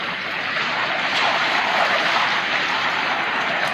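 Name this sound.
water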